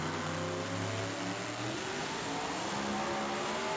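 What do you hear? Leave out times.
Supercharged engine of a super modified two-wheel-drive pulling truck, running at low revs.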